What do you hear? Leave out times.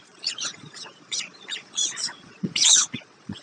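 Birds chirping rapidly and continuously in short high notes, with several low muffled bursts mixed in.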